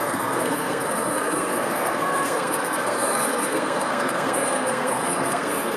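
O gauge model steam train running along the track, a steady rumble and rattle of wheels on rail, mixed with the even background noise of a large hall.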